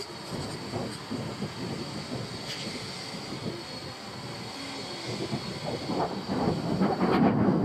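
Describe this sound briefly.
Wind buffeting the microphone.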